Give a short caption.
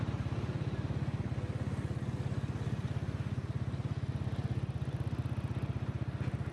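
Engines of heavy tank-transporter trucks in a military convoy running on a road.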